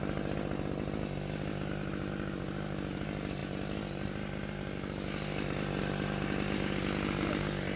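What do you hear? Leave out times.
Husqvarna T540xp two-stroke top-handle chainsaw idling steadily.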